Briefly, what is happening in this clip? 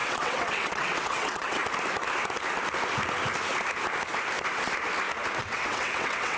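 Audience applauding.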